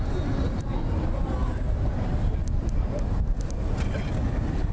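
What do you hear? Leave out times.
Wheelchair rolling fast down a paved street: a steady, loud rolling noise heaviest in the low end, with small scattered clicks and rattles.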